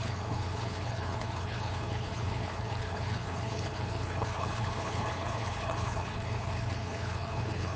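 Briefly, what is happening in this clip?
Peterbilt 337 tow truck's diesel engine running steadily at raised idle, with a steady whine over it, while its winch drags a wrecked car up out of a flooded ditch.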